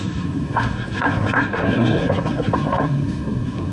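A stainless box grater knocking against a ceramic bowl three times or so as it is set in place, then a block of soft, crumbly cheese rubbed against the grater's teeth.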